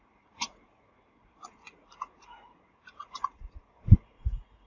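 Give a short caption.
Slow, irregular clicks of computer keyboard keys as a word is typed.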